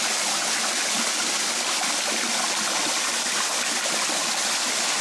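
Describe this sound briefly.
Small waterfall and stream.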